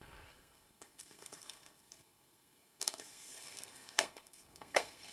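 Polystyrene foam packing blocks being pried open and handled inside a cardboard box: faint rubbing at first, then louder crinkling and scraping from about halfway, with three sharp squeaky strokes near the end.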